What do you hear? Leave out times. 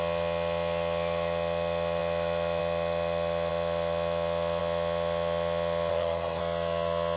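A steady, unchanging hum with many overtones.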